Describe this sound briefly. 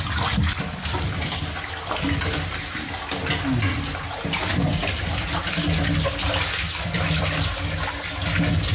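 Kitchen tap running into a stainless steel pot of water while hands rub and turn peeled yam and potato chunks, with irregular sloshing and splashing.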